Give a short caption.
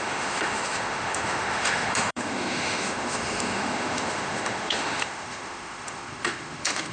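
Scattered light clicks and taps of plastic and metal door-lock parts being handled and fitted into an RV entry door, with a faint steady hiss behind them.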